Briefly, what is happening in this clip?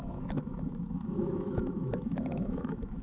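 Underwater sound picked up by a GoPro inside its waterproof housing.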